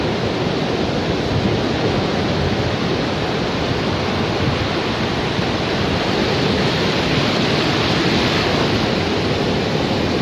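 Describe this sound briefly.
Ocean surf breaking and washing up a flat sandy beach.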